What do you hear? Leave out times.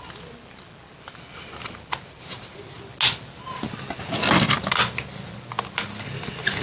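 Scattered clicks, taps and scrapes of hard plastic being handled, as a compact fluorescent bulb's casing and a lamp socket are fitted together.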